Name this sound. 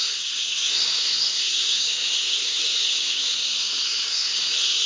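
quadcopter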